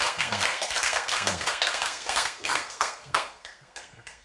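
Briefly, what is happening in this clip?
A small audience clapping.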